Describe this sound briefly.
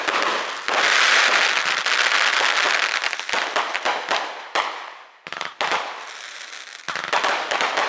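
Aerial fireworks display.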